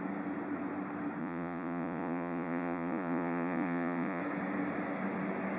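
Piaggio P180 Avanti's twin turboprop engines and pusher propellers running steadily at taxi power: a broad engine noise with two steady low propeller tones, growing slightly louder in the second half.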